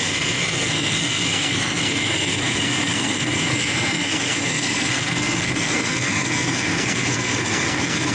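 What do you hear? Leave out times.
Small electric wood lathe running steadily with a hum and a steady high whine, while sandpaper is held against the spinning wooden bowl.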